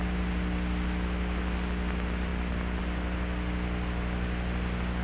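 Steady electrical mains hum under an even hiss: the background noise of an old recording, with no other sound.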